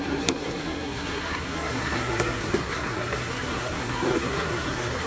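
Caterpillar 3126 inline-six diesel engines idling steadily in school buses, with a couple of short sharp clicks.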